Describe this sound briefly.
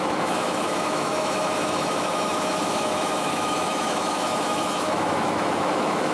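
00 Frick circular sawmill running: its engine power unit and big circular blade make a loud, steady mechanical drone.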